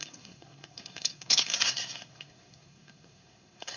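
Plastic bag of wax melts crinkling as it is handled, with a louder burst of rustling about one and a half seconds in.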